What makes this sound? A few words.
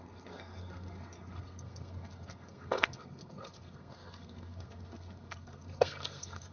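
dog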